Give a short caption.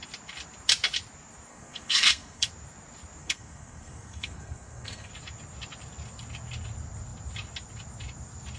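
Light metallic clicks and taps of a brass flare fitting and a flared copper propane line being handled and test-fitted together.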